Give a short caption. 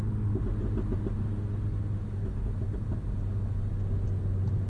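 Volkswagen MK7 GTI's turbocharged 2.0-litre four-cylinder with an APR Stage 2 tune and a CTS downpipe, heard from inside the cabin. It pulls up through the gears of its six-speed manual, the pitch climbing and dropping back at each shift.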